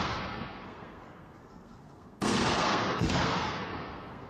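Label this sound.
fireworks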